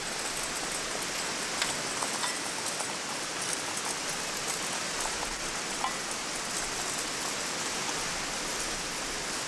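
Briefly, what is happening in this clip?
Steady rush of flowing water.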